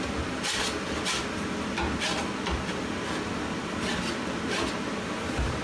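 Metal putty knife scraping loose, torn paper off a drywall surface: a series of short, separate scrapes with pauses between, the longest near the end.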